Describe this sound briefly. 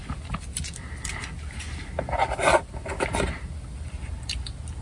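A person chewing and biting food close to the microphone: soft wet mouth clicks.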